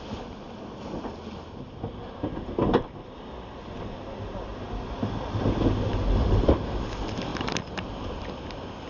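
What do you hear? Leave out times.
Log flume boat running along its water channel.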